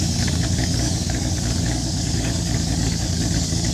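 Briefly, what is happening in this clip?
Ford 300 inline-six engine of a 1980 Ford van, revived after decades of sitting, running steadily at idle.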